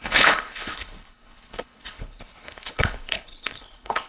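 Oracle and tarot cards being handled and laid on a cloth-covered table: a brief swish of cards sliding about half a second in, then light scattered clicks and taps of cards being set down, a few together near the end.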